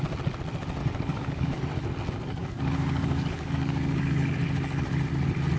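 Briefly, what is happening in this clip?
Robinson R44 Clipper II helicopter's rotors and six-cylinder Lycoming piston engine. It is heard first from outside as it hovers low.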